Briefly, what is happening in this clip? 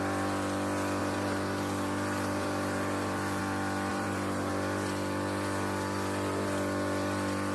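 Petrol-engine power sprayer running at a steady, unchanging pitch, its pump driving fungicide mist out of a spray wand with a hiss over the engine note.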